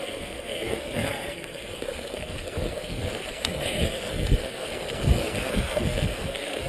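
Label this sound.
skis on snow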